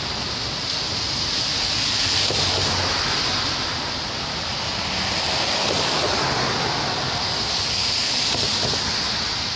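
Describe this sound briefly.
Busy city traffic on a wet, slushy road.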